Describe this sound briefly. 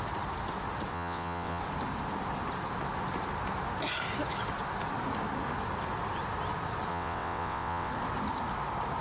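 Steady, high-pitched insect chorus that does not let up.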